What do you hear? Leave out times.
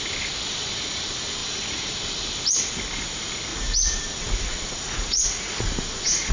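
Forest ambience: a steady high-pitched insect drone.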